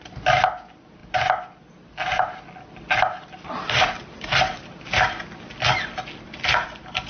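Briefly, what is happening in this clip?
Vegetable knife chopping an onion on a wooden cutting board.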